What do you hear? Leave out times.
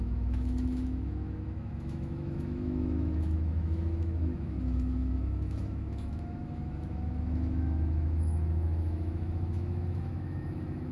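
Alexander Dennis Trident 2/Enviro 400 double-decker bus driving, heard from inside the passenger saloon: the diesel engine's low note rises and falls as the bus pulls away and changes gear, with a changing whine above it and interior rattles.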